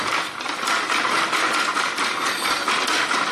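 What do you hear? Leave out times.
Plastic walking toy dog on a leash-stick moving across a stone floor: its walking mechanism runs with a rapid, steady clicking and clattering.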